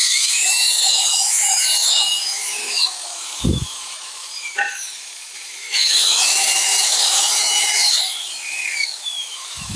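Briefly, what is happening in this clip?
Corded electric drill with its bit grinding into a wooden slide rail, cutting recesses around the screw holes so the screw heads sit flush.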